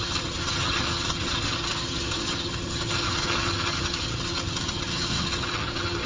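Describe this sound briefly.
Stick-welding arc crackling steadily on steel pipe.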